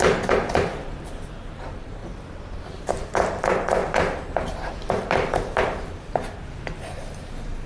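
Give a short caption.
Kitchen knife chopping vegetables, carrot among them, on a plastic cutting board.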